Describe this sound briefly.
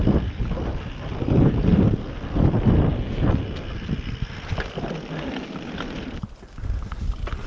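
Riding noise from a full-suspension Specialized Enduro mountain bike on a dirt forest trail: wind buffeting the action camera's microphone and tyres rumbling over the ground, with frequent clattering and ticking from the chain and frame over bumps.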